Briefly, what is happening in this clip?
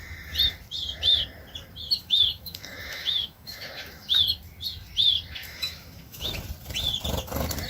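Small aviary birds chirping: many short, high chirps repeated throughout.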